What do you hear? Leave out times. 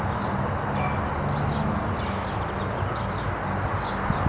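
Small birds chirping and singing in quick, short repeated notes, over a steady low hum and a soft background hiss.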